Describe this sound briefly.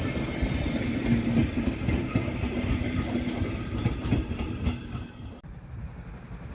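A train passing, its wheels clicking over rail joints.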